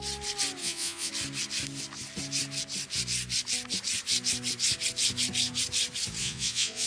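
Hand pruning saw cutting through a live plum tree trunk in rapid, even back-and-forth strokes, several a second.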